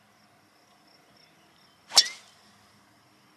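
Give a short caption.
A golf driver striking the ball on a tee shot.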